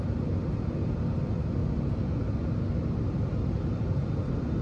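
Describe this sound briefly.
Steady cabin noise of an Airbus A320-216 in flight, heard from a window seat by the wing: a low, even rumble of airflow and its CFM56-5B engines, with a faint steady hum.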